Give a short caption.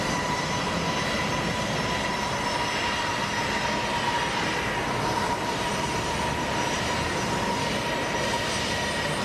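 Jet engines of taxiing airliners at idle thrust.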